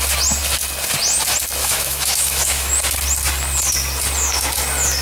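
Hoofbeats of a young warmblood horse on soft sand arena footing under a rider, set against a steady low hum. From about two seconds in comes a run of high whistles that slide up and then down.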